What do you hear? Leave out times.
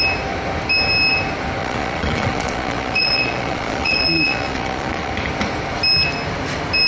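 Handheld induction cap sealer being worked along plastic oil-bottle caps.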